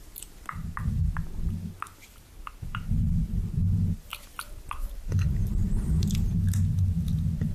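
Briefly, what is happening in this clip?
Close-miked ASMR hand sounds on a Blue Yeti microphone: fingers rubbing and cupping over the grille make a muffled low rumble in several stretches.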